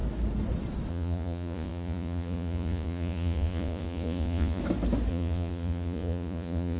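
Food sizzling steadily on a flat-top steel griddle, over a steady low rumble, with a few light taps about halfway through.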